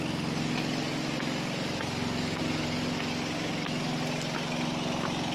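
Footsteps climbing steep steps, a sharp tread about every two-thirds of a second, over a steady low motor hum.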